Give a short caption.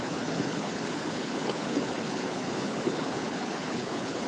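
Steady rushing of a mountain river's water, with a few faint clicks.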